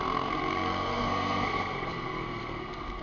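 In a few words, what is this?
go-kart engine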